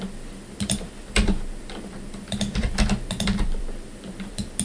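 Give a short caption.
Computer keyboard keys clicking in irregular short runs as shortcut keys are pressed, over a faint low hum.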